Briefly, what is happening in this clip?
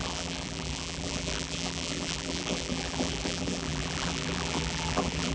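Food sizzling and frying in a wok over a high gas flame, with a steady rumble under the hiss, as a chef stir-fries.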